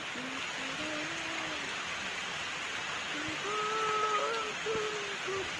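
Heavy rain and muddy runoff rushing over rocks, with water gushing from a pipe into the stream. Over the water, a voice holds long, wavering notes, loudest about three and a half seconds in.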